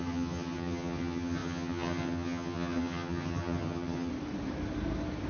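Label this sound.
street ambience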